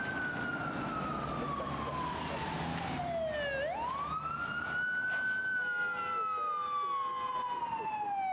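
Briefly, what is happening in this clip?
Fire engine's wail siren on an emergency (code 3) run: the tone rises quickly.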